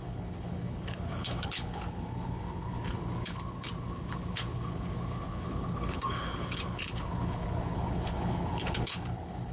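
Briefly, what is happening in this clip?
Sharp, irregular metal clicks of a hand wrench on the valve-body bolts of a 44RE automatic transmission as they are snugged down, over a steady low hum.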